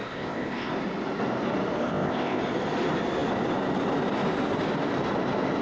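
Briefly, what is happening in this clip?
R62A subway train coming along the platform track.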